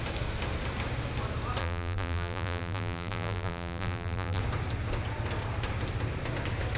Shacheng Rd., Toucheng Township - Rainy Day
Rainy streets of the town, Binaural recordings, Zoom H4n+ Soundman OKM II
Toucheng Township, Yilan County, Taiwan